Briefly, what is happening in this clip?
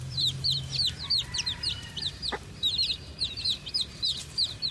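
A flock of baby chicks peeping without pause: many short, high, downward-slurred peeps overlapping one another.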